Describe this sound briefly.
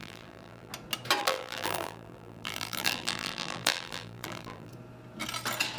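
Quarters clinking and clattering in a coin pusher arcade machine as coins are fed in and drop onto the pile of coins.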